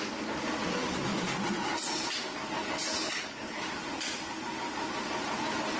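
Magellan 55-inch corrugated boxmaker running: steady mechanical machine noise with sharp clacks at uneven intervals, about half a dozen of them.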